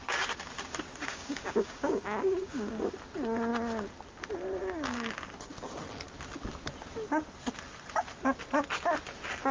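Young bordoodle puppies, about 17 days old, whining: a few drawn-out whines that fall in pitch, then a quick run of short squeaks near the end.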